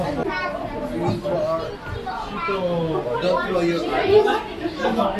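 Chatter of a crowd of people waiting in a queue: many overlapping voices talking at once, children's voices among them, none clear enough to follow.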